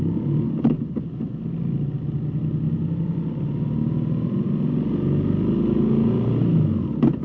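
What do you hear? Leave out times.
Motorcycle engine pulling away.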